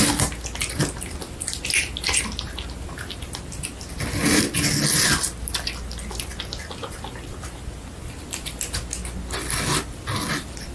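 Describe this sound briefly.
A cat licking and biting into watermelon flesh, close up.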